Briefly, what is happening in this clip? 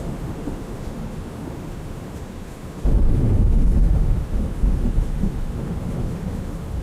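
Steady rain falling.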